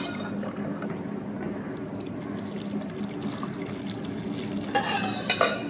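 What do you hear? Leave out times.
Boiled mutton trotters and their stock being poured into a pan of masala, the liquid splashing in.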